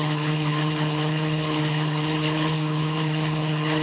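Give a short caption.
Quadcopter's electric motors and propellers running with a loud, steady hum, heard from the GoPro carried on the craft.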